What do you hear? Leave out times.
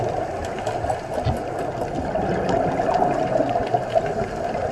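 Muffled underwater rush, as heard through a camera's waterproof housing, with the bubbling of scuba divers' exhaled air from their regulators.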